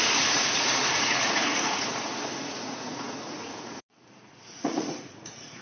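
Water poured into a hot kadai of potatoes fried in spice paste, hissing and sizzling as it hits the hot oil. The sizzle fades steadily for about four seconds, then cuts off. After it come a few short scrapes of a spoon stirring the curry in the pan.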